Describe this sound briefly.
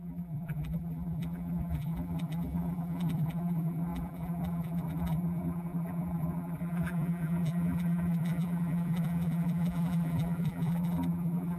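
Steady rumble of wind and road noise on a bicycle-mounted camera riding through slow traffic, with the sound of cars around it and scattered small rattles.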